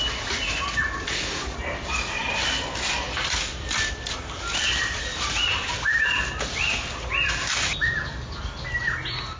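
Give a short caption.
Birds chirping over and over.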